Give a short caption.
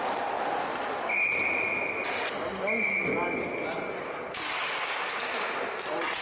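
Ball hockey game play echoing in an arena: a run of sharp knocks as sticks hit the ball and the concrete floor, over a steady din of players' indistinct shouts.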